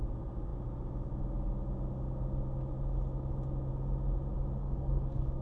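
Car driving at a steady speed, heard from inside the cabin: a steady engine hum with road rumble underneath.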